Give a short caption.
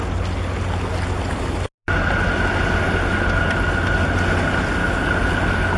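Low engine rumble and water wash from a large container ship moving through the harbour.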